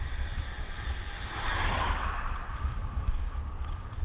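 Wind rumbling on a bike-mounted camera microphone while a car passes the other way, its tyre and engine noise swelling to a peak about halfway through and then fading.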